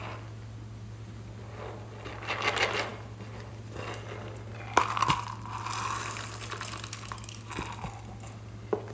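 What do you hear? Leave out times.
Hands handling and squeezing small plastic toys and containers.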